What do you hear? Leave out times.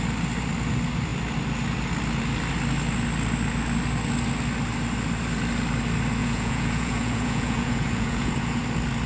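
Rice combine harvester's diesel engine running steadily as the machine harvests the paddy, with a thin high whine wavering slightly in pitch above it.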